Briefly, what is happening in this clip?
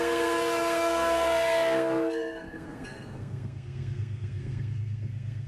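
Metro-North GE Genesis diesel locomotive's multi-chime air horn sounding a series of blasts, long ones and a few short ones.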